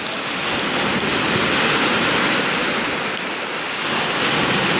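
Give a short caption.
Sea waves breaking and washing over a shingle beach.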